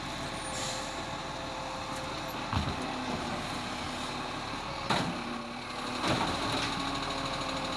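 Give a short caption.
Iveco Acco side-loader garbage truck's diesel engine running, revving up and down a couple of times, with air-brake hisses and several sharp clanks as its automated arm grabs and lifts a wheelie bin.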